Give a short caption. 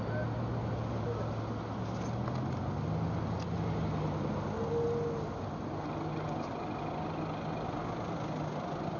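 Sports car engines driving off along a street with traffic around.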